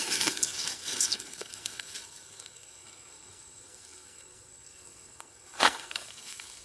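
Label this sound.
dry leaves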